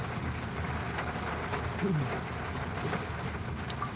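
Vehicle engine and road noise heard from inside the cabin while riding: a steady low rumble with a hiss over it.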